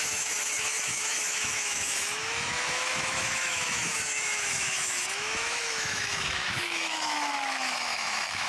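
Angle grinder cutting a plastic rub rail channel strip into small pieces, its motor whine wavering and dipping as the disc bites, with a harsh cutting hiss over it. The motor's pitch sinks steadily near the end.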